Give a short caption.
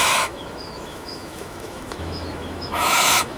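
An owl screeching.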